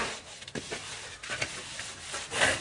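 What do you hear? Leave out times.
Hand float rubbing and scraping over fresh cement plaster on a wall in irregular strokes, floating the surface smooth.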